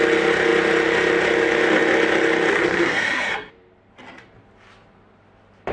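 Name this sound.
jigsaw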